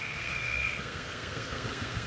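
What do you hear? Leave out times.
Märklin H0 model trains running on the layout.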